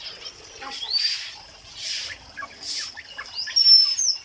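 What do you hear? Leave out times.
Aviary birds chirping and twittering: many short high chirps and whistled notes, some sliding in pitch.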